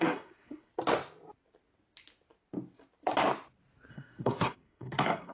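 Billiard balls and cue clacking: a series of about eight separate sharp knocks at irregular spacing.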